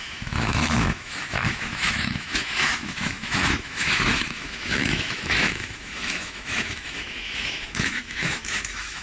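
Shiny nylon shell of an overstuffed down puffer jacket rustling and crinkling as a hand rubs and squeezes it, in a run of irregular swishes that grow softer in the second half.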